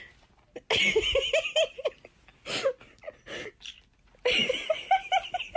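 Bursts of rapid, pitched laughter, a quick run of 'ha-ha-ha' pulses about a second in and again from about four and a half seconds, with shorter single bursts between.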